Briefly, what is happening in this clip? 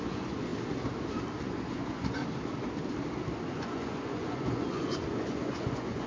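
A rake of loaded sugarcane bins rolling past on a narrow-gauge cane tramway: a steady clatter of wheels on rail, with occasional sharp clicks.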